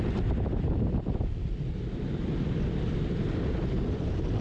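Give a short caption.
Max 4 Pro hub-motor electric skateboard rolling at speed over asphalt.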